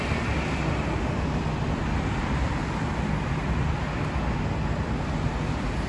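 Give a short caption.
Steady road traffic noise from cars passing on a multi-lane city street.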